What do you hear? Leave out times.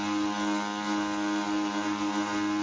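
Twin petrol engines of a large radio-controlled B-25 Mitchell model held at high revs with propellers spinning, during the model's first engine run while their revs are checked with a tachometer to make sure they match. The note holds steady.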